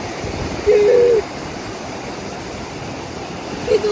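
Surf and wind noise on the microphone, with a short single held vocal note from a person about a second in, the loudest sound here.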